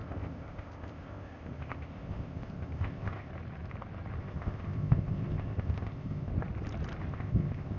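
Wind buffeting the microphone: a loud, gusting low rumble that swells and eases, with a few faint clicks over it.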